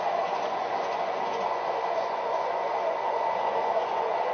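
MTH Proto-Sound 3 O-gauge model streetcars running on three-rail track: a steady whirring of motors and wheels with a faint high whine.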